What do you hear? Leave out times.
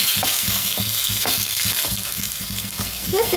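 Chopped onions sizzling in hot oil in a stainless steel kadai, stirred with a wooden spatula that knocks against the pan now and then.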